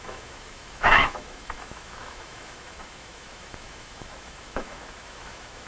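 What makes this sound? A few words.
thump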